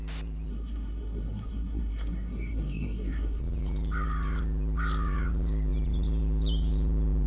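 Outdoor birdsong with short chirps and two crow caws about four and five seconds in. Under it a low steady drone grows louder throughout.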